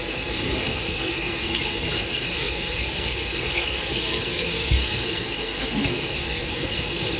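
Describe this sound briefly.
Kitchen tap running a steady stream of water into a stainless steel sink and down the drain, soapy water being rinsed away.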